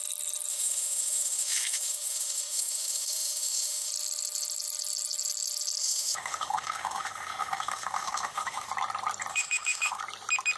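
A thin stream of water from an aquarium pump's return hose splashes into a plastic measuring jug during a one-minute flow test. About six seconds in, the splashing turns lower and fuller. In the last few seconds a phone's countdown timer alarm beeps repeatedly to mark the end of the minute.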